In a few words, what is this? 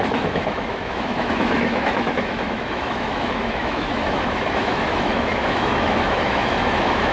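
train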